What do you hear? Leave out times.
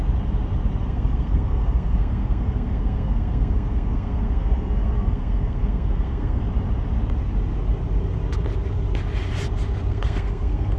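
Steady low rumble of an idling semi-truck diesel engine heard from inside the cab.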